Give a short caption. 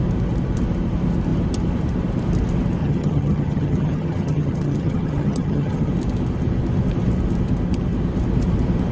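Steady low road and engine rumble of a car driving on a highway, heard from inside the cabin, with a few faint ticks here and there.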